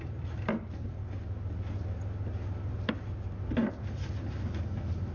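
Plastic underbody panel and its push-pin clips being pulled and worked loose by hand. A few short clicks and scrapes come about a second in and twice just past the middle, over a steady low hum.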